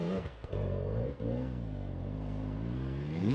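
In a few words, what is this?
dirt bike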